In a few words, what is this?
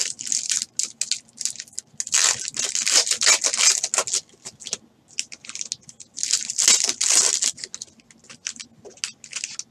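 foil wrapper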